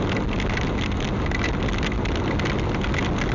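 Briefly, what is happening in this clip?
Bajaj Pulsar NS200's single-cylinder engine running steadily at cruising speed under loud, steady wind rush on the microphone, on a rain-wet road.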